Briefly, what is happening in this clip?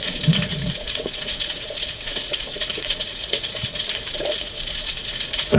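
Underwater sound from a camera on a band-powered speargun: a steady hiss.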